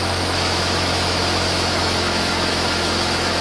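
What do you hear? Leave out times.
Honda EU2000i inverter generator's small single-cylinder four-stroke engine running at a steady speed with a low, even hum. It runs normally while its AC outlets give no power.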